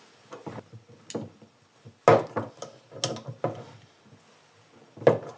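Hand tools and metal pipe fittings knocking and clattering on a table as they are handled and set down: a scattering of sharp knocks, the loudest about two seconds in.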